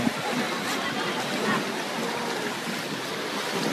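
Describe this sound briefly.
Steady wash of sea water noise, with faint indistinct voices in the background.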